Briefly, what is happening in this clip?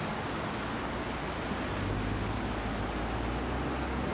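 Steady rush of floodwater running across a road.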